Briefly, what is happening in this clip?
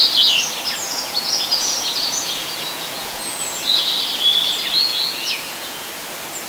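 Songbirds singing.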